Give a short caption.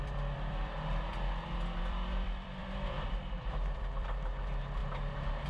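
1998 Subaru Impreza 2.5 RS's flat-four engine driven hard at rally pace, its pitch climbing and dropping repeatedly as it revs through the gears, over steady road roar with frequent sharp knocks.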